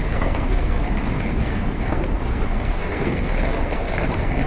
Taipei Main Station, Taiwan - walking in the Station
Follow the footsteps, From the underground MRT station to mall, Clammy cloudy, Binaural recordings, Zoom H4n+ Soundman OKM II
Zhongzheng District, Taipei City, Taiwan, 10 February 2014, ~20:00